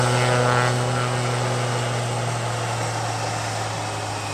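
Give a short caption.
Cessna 208B Grand Caravan EX's Pratt & Whitney PT6A-140 turboprop and propeller running.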